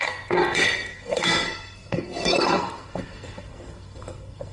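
Metal top half of a Maytag washer transmission housing clanking as it is lifted off and set down on the bench: a string of ringing metallic clinks and knocks over the first three seconds, then only a few faint taps.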